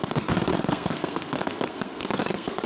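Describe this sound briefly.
Fireworks going off in a dense barrage: rapid bangs overlapping one another without a break.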